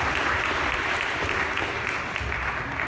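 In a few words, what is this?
applause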